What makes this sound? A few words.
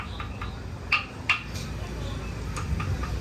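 motorbike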